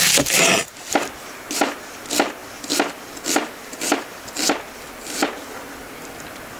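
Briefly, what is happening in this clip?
Chef's knife slicing a red onion on a wooden cutting board. Crunchy strokes through the onion come first.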